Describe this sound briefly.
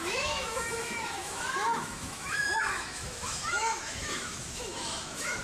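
Young children's voices at play: high-pitched babbling, chatter and squeals that come and go.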